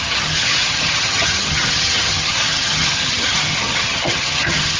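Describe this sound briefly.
Diced peppers, carrots and onions with tomato paste sizzling in a pot while a wooden spoon stirs them.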